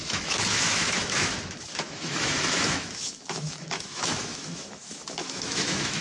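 Yamaha Enticer snowmobile dragged down a steel mesh trailer ramp by hand: its skis and body scraping and clattering on the metal mesh, with repeated knocks. The sound cuts off suddenly near the end.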